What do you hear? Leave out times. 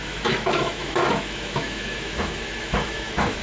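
Metal cooking pot and lid clattering as the lid is handled and set on the pot.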